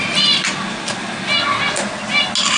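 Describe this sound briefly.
Metal spoon scooping thick pastry cream from a ceramic bowl: scraping with short high squeaks and a few sharp clinks against the bowl.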